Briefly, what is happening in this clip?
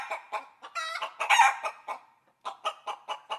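Chickens clucking in quick runs of short notes, each run ending in a louder call, bout after bout.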